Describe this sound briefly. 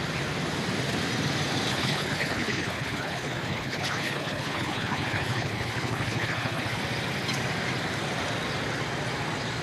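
Busy street traffic: motorcycles, auto-rickshaws and cars running, with a steady low engine drone throughout.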